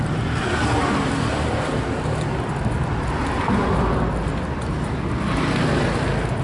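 Street traffic: a steady low rumble with cars swelling past a few times.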